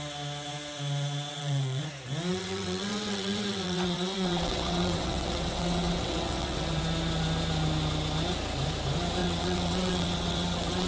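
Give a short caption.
Heavy equipment engine running at the work site.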